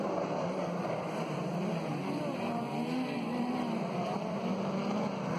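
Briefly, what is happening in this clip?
A pack of open-wheel dirt-track race cars running together around the oval, their engines overlapping with pitches rising and falling as they accelerate and lift through the turns.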